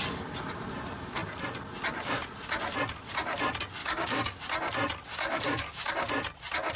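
1895 Hornsby-Akroyd paraffin oil engine being started and turning over slowly. A steady hiss gives way, about one and a half seconds in, to an irregular run of chuffs and mechanical knocks, a few a second.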